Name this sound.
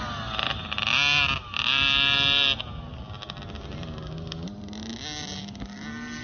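dirt bike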